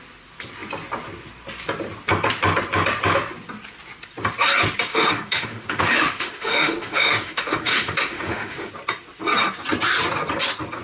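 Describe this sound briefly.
Handle of a homemade steel bench vise being spun by hand to wind the screw: repeated metal clinks and knocks with scraping and rubbing as the steel bar turns in the screw head.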